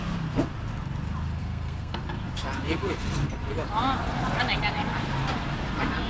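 Street traffic: a steady low rumble of vehicle engines, with voices talking from about halfway through and a single click about half a second in.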